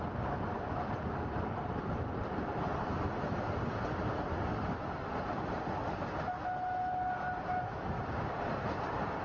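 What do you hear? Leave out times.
Passenger train running at speed, heard through an open carriage window: a steady rumble of wheels on rail mixed with rushing air.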